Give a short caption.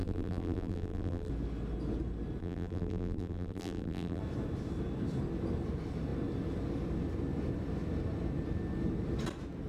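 Steady running noise inside an X60 electric commuter train at speed: a low rumble of wheels on rail with a steady hum.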